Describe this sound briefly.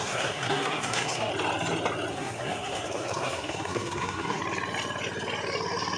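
Mahindra Yuvraj mini tractor's single-cylinder diesel engine running steadily while its rear rotary tiller churns through soil, fading gradually as the tractor drives away.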